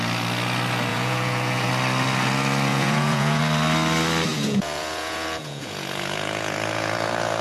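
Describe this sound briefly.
Homemade track sled's exposed engine running under load.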